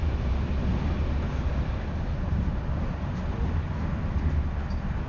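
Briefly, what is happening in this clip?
Steady low rumble of a passenger train coach running along the track, heard from a seat inside the carriage.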